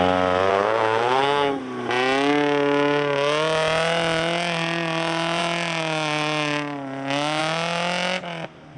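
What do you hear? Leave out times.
Off-road car's engine revving hard at full throttle through a mud pit.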